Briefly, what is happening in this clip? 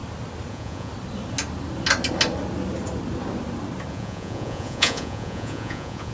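A few faint, sharp metallic clicks of a small wrench on the Predator 212 Hemi's rocker adjuster as its 9mm lock nut is snugged down to hold the exhaust valve lash just set with a feeler gauge, over a low steady hum.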